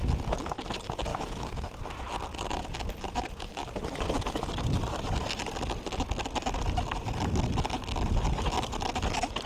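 Mountain bike riding fast down a rough dirt forest trail: continuous rattling and knocking of the bike over bumps, tyre rumble on the dirt, and wind buffeting the microphone.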